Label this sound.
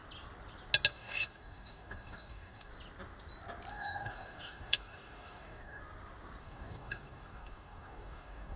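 skewer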